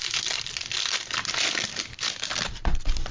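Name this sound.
card pack wrappers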